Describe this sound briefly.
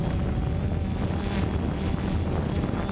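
DJI Phantom 2 quadcopter's motors and propellers, heard at close range from the camera it carries.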